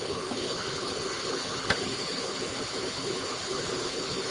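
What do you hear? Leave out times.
Dry penne pasta poured from a cardboard box into a pot of boiling water.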